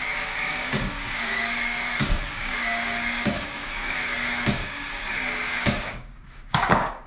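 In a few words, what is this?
expansion tool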